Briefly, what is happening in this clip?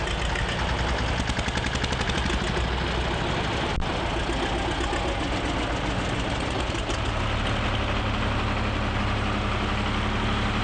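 Engines of several vintage farm tractors running as they drive slowly past one after another.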